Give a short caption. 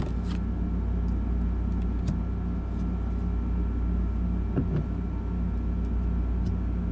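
Tarot cards being shuffled by hand.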